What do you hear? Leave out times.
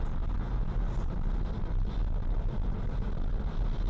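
Steady road noise inside a car driving at about 80 km/h: a low rumble of tyres and wind.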